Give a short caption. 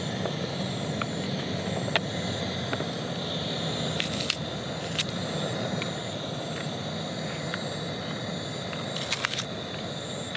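Samgyetang broth cooking in a pot over a small gas canister stove.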